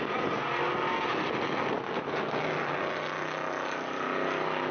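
An old Dodge pickup truck racing another pickup down a drag strip at full throttle, the engine note climbing steadily in pitch as the trucks accelerate.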